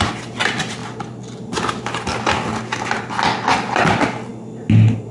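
A small cardboard product box being handled and opened by hand: its flaps and insert give irregular light clicks, taps and scrapes, with one louder bump about four and a half seconds in.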